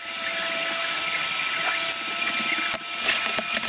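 Steady hiss with a thin high whine from a TIG welding setup on stainless steel, then several light metal clicks and clinks near the end as the welded plates and hinge are handled.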